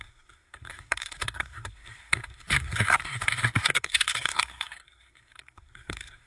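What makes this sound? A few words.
snow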